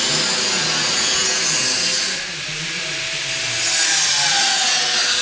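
A power tool running under varying load, a loud hiss with a wavering whine underneath. It eases off about two and a half seconds in, then picks up again.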